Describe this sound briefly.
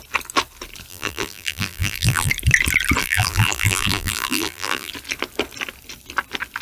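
Close-miked chewing of raw shrimp sashimi with flying fish roe.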